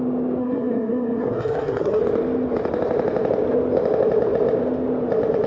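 Bicycle rear freewheel ticking rapidly in three bursts of a second or so each, starting about a second in, as the rider coasts between pedal strokes. Underneath is a steady hum of tyre and road noise, and a low steady tone that comes and goes.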